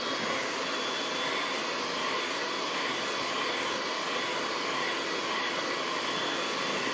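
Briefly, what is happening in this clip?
Electric hand mixer running steadily, its beaters whipping raw eggs in a plastic bowl. Irregular light knocks sound over roughly the first two-thirds.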